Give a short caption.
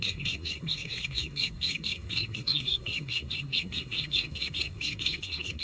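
White-throated kingfisher nestlings giving food-begging calls: a continuous, rapid, high-pitched chirping chorus, over a low steady hum.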